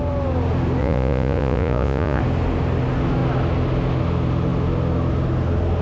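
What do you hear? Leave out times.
Light aircraft's piston engine and propeller running loud and steady, heard inside the cabin.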